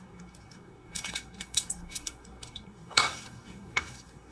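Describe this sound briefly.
Metal spoon and wooden spatula clinking and scraping against a metal mixing bowl while chopped fruit, egg and ham are tossed with mayonnaise.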